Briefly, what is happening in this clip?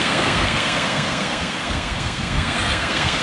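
Surf breaking and washing up a sandy beach.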